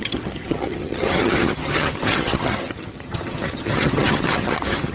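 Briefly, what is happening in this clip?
Footsteps of a hiker walking a forest trail over dry conifer needles and twigs: an uneven run of soft crunches and scuffs.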